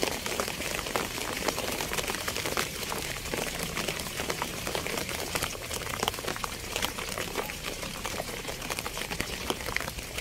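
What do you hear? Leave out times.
Steady rain falling, a dense patter of fine drops.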